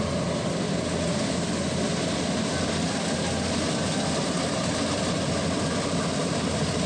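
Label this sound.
combine harvester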